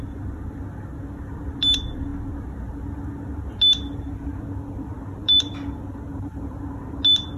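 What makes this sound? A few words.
barcode scanner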